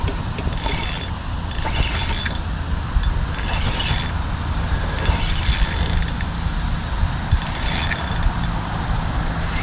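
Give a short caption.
Fishing reel being cranked in spells, its gears whirring and clicking under the load of a hooked fish.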